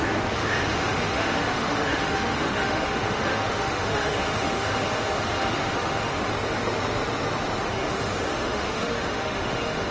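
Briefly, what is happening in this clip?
A train rolling by on the tracks: a steady rumble of wheels on rail, easing slightly in level.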